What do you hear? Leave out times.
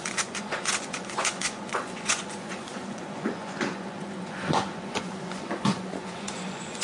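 A 3x3 speedcube's plastic layers clicking and clacking as it is turned fast, largely one-handed, in a near-continuous stream of small clicks with a few louder, sharper knocks.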